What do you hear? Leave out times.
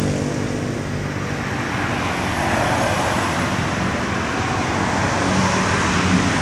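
Motor vehicles passing by.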